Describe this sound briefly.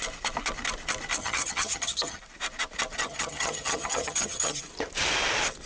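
Wide Korean hanok chisel pushed by hand, paring across a wooden beam: a quick run of short scraping strokes as shavings peel off the wood.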